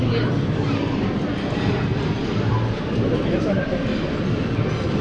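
Steady din of a busy buffet dining hall: many people chattering at once over a low, steady rumbling hum.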